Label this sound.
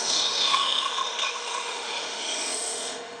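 wood lathe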